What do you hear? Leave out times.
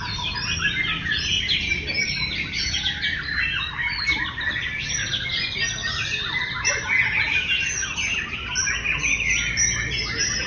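Many caged white-rumped shamas singing at once: a dense tangle of overlapping fast whistles, trills and chirps that never breaks.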